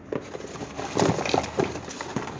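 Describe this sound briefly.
Handling noise while unpacking a hard plastic tool case: two sharp plastic clacks.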